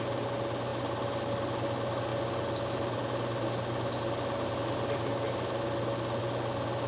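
A small motor running steadily, with a constant whine over a low hum.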